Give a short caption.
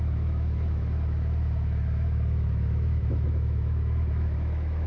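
Suzuki GSX1300R Hayabusa's inline-four idling steadily through a Yoshimura silencer.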